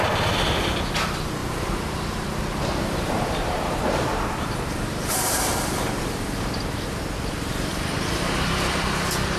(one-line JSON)
{"title": "菜園海洋牧場遊客中心, Magong City - In front of the pier", "date": "2014-10-23 10:34:00", "description": "In the dock, Birds singing, Wind\nZoom H6+Rode NT4", "latitude": "23.55", "longitude": "119.60", "altitude": "4", "timezone": "Asia/Taipei"}